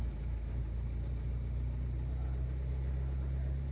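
A vehicle's engine running steadily while driving, a low even hum that holds the same pitch throughout.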